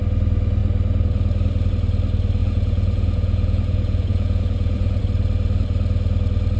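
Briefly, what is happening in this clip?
Motorcycle engine running steadily at low road speed, heard from on the bike, its low hum even throughout.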